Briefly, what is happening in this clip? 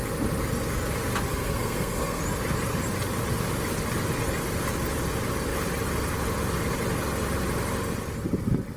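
Safari vehicle's engine idling with a steady low rumble.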